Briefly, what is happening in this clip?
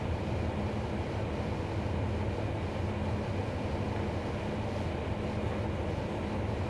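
Inside a 2011 NABI 40-SFW transit bus: its Cummins ISL9 diesel engine runs with a steady low drone over an even cabin rumble, holding level with no change in engine speed.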